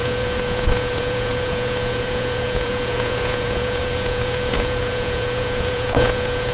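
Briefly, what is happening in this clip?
A steady electrical whine, one even mid-pitched tone with a fainter higher overtone, unchanging throughout. Two small clicks break it.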